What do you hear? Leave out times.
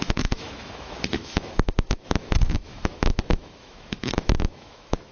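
4–6 inch fireworks aerial shells firing from mortar tubes close by and bursting.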